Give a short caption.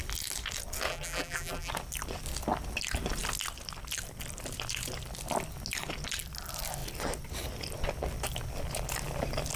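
A person chewing and biting food close to the microphone.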